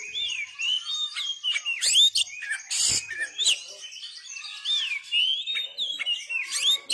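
Oriental magpie-robin (kacer) singing: a rapid, unbroken run of varied whistles and chirps, many sliding up and down in pitch, with one brief harsh noisy note a little past two and a half seconds in.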